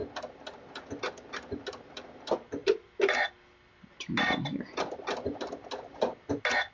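Janome MC9450 sewing machine stitching a blanket stitch at slow speed, the needle ticking about five or six times a second. It stops for under a second about three and a half seconds in, then starts stitching again.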